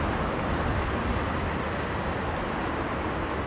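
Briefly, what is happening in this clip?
Engine Alliance GP7200 turbofans of an Emirates Airbus A380-861 running at approach power as the airliner passes close by.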